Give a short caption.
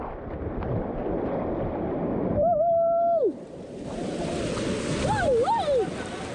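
Swollen, fast floodwater rushing and splashing close by.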